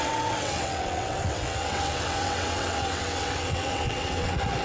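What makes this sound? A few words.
power tool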